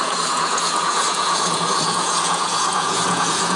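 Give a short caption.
A small model narrow-gauge steam locomotive running steadily along its track, giving an even mechanical hum with a faint rattle of wheels on rail.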